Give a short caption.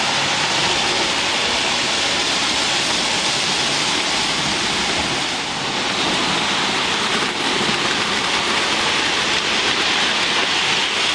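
Model trains running on a layout: a steady noise of wheels on the rails and small electric motors, with a faint whine at times.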